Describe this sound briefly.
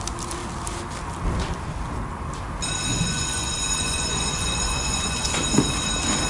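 School bell ringing.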